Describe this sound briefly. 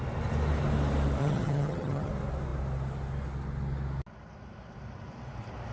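Heavy trucks passing on a highway: a truck's steady low engine drone and tyre noise swell as it goes by. After a sudden cut, another truck approaches, growing louder.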